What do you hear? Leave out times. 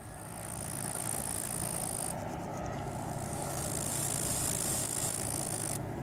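Sailplanes passing low overhead on landing approach: a hissing rush of air that swells as each glider nears. It happens several times, each time cut off suddenly.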